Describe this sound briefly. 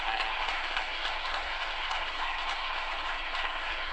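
Arena audience applauding steadily.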